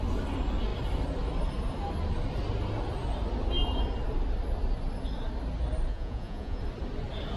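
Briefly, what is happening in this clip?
Steady city street traffic noise from passing cars and buses, a continuous low rumble, with snatches of passers-by talking.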